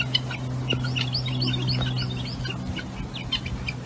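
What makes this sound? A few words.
rooster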